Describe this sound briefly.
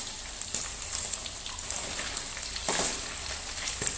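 Chicken pieces deep-frying in hot oil in an aluminium wok, a steady crackling sizzle that slowly grows quieter. A metal spatula turning the pieces clinks against the wok now and then.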